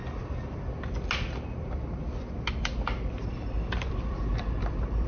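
Scattered sharp clicks and taps, about ten, the loudest about a second in, from a DeWalt cordless framing nailer being worked by hand. The nailer stays dead: no motor or drive sound, with no lights coming on.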